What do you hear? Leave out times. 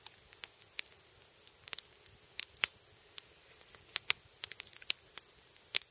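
Wood campfire crackling, with irregular sharp pops and snaps.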